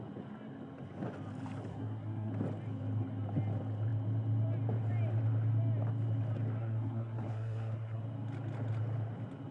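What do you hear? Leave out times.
Motorboat engine running under the rush of wind and water as boats speed over choppy sea.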